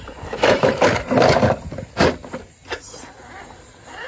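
Gritty scraping and scuffing on rock, several in a cluster about a second in, then a single sharp knock just after two seconds.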